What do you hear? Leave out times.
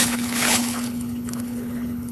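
A steady low hum throughout.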